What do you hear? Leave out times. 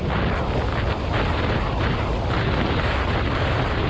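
Steady low wind rumble buffeting the microphone of a camera on a motor scooter moving at road speed, with road and engine noise beneath.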